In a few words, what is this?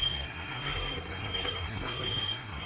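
reversing alarm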